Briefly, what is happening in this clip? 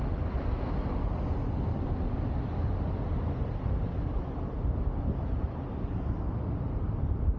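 Steady wind and road noise from a moving vehicle, with wind buffeting the microphone in a low, constant rumble.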